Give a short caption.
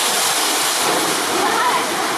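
Steady rush of running water, with people's voices faint in the background.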